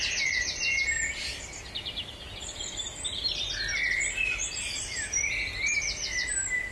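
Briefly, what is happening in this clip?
Several small songbirds singing and calling over one another in a spring dawn-style chorus, with fast trills mixed among shorter chirps.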